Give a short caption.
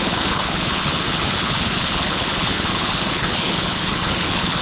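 Pressure washer jet spraying water into a 1972 Chrysler New Yorker's engine bay: a steady hiss with a low hum underneath.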